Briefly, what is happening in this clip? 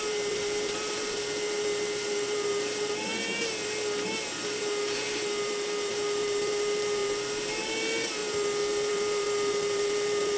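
A small electric motor of a power tool or cleaning machine running steadily at high speed, its pitch dipping briefly a few times.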